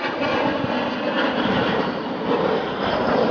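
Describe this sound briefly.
Avro Vulcan XH558's four Rolls-Royce Olympus turbojets in flight.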